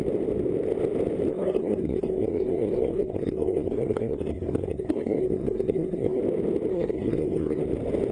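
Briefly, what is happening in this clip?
Downhill mountain bike racing over a rough dirt and rock trail: a steady, muffled rush of wind and tyre and frame rumble picked up by a GoPro on the rider.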